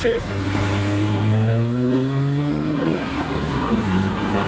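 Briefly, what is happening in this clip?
BMW E46 M3's straight-six engine accelerating away.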